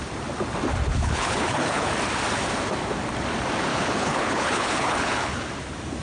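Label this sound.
ocean waves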